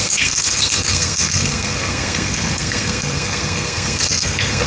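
Hot oil sizzling and crackling in a steel kadai as small lumps of gram-flour bonda batter are dropped in to deep-fry. The crackles come thickest in the first second and a half and again about four seconds in.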